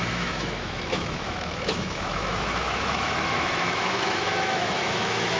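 Diesel engines of a Sonalika 60 and a John Deere 5310 tractor running hard under heavy load as the two pull against each other, the Sonalika blowing black smoke at full throttle. A couple of short knocks sound about one and a half seconds in.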